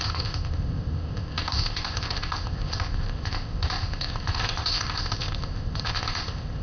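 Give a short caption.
Typing on a computer keyboard: quick runs of key clicks in bursts, broken by short pauses, over a steady low hum.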